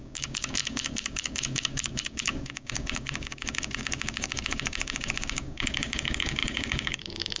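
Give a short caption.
Lubed mechanical keyboard switches (clicky blue, tactile brown and linear red) being pressed over and over by finger.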